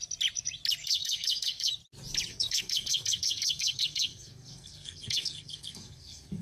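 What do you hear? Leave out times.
Bar-winged prinia (ciblek) singing.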